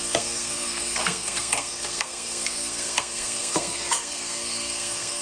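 Spice paste sizzling steadily as it fries in oil in a wok, with a handful of light clicks scattered through.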